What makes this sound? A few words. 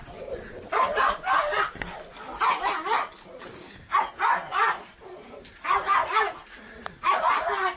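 dog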